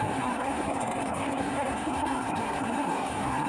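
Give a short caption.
Steady hum and hiss with no distinct events.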